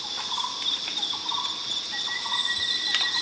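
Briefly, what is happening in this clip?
Tropical rainforest insect chorus: steady high-pitched buzzing and trilling of crickets and cicadas.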